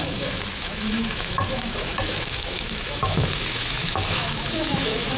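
Brussels sprouts frying in a pan with a steady sizzle while a spoon stirs them, clicking against the pan several times.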